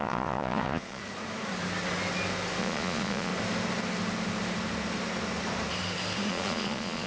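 Olive-mill machinery running with a steady low hum. A louder rushing noise during the first second cuts off suddenly, leaving the even drone.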